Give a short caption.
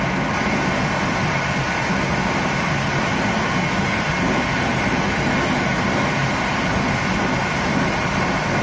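Passenger train running at speed, heard from inside its last carriage: a steady rush and rumble of wheels on rail with a few faint steady whining tones above it.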